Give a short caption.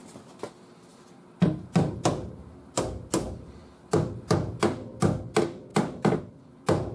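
Ball-peen hammer striking the crumpled steel rear body panel of a unibody car to work the damage out.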